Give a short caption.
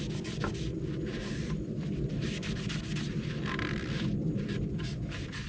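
Cloth rag rubbing wiping stain into a wooden surface, in repeated back-and-forth strokes.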